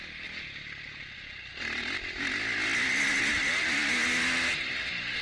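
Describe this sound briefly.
Motocross bike engine heard from onboard, revving hard and dropping off again and again as the rider works the throttle and gears around a dirt track.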